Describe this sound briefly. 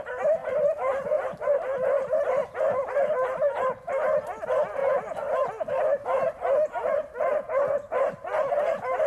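A pack of rabbit hounds baying on a rabbit's trail, many voices overlapping in a continuous chorus of yelps and bawls: the dogs are on the track and running it.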